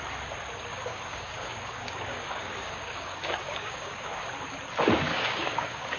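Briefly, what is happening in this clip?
Steady riverside ambience of flowing water under a constant high insect drone.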